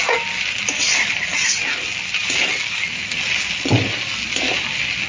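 Gobindobhog rice cooking in ghee in a pot, hissing steadily, with a few short scrapes and clinks of a spatula as it is stirred.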